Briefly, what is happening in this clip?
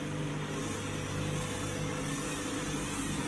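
Front-loading washing machine tumbling a load of laundry in deep water: the drum motor hums steadily under the swish and slosh of the water.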